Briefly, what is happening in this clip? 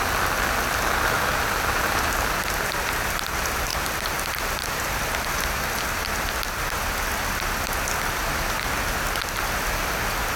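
Steady rain falling on wet paving, an even hiss.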